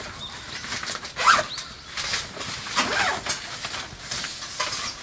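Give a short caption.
Camping gear being handled and unpacked from a car's cargo area: rustling, shuffling and light clattering, with scattered knocks.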